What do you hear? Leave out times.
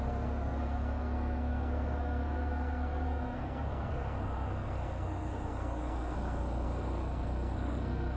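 Honda Monkey 125's single-cylinder four-stroke engine running steadily under way.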